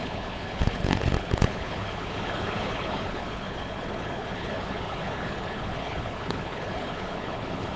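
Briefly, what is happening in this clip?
Helicopter cabin noise in flight.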